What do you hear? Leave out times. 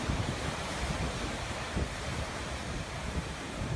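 Ocean surf breaking and washing over rocks, a steady rushing with gusts of wind rumbling on the microphone.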